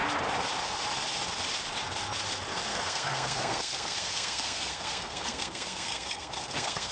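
Cut bamboo canes and dry leaves rustling and crackling as they are dragged out through the brush by hand: a steady rustle with many small snaps.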